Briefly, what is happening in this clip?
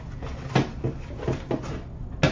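A cardboard trading-card box and its cards being handled on a glass counter: faint scattered clicks and light taps.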